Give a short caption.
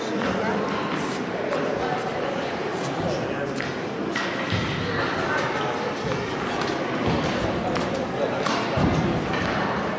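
Tennis balls being hit with rackets and bouncing on an indoor court: irregular sharp pings and thuds echoing in a large hall, over a constant murmur of voices.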